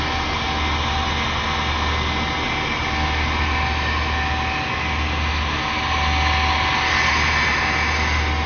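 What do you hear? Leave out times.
Steady outdoor background noise with wind buffeting the microphone.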